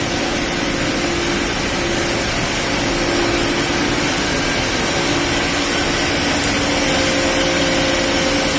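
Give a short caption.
Electric-motor-driven Roots-type air blower (Blowvac) for fish-tank aeration running steadily: a continuous machine hum and rush of air with several steady whining tones, gradually growing louder.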